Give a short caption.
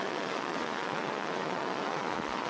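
Steady rushing of river water, an even hiss with no changes.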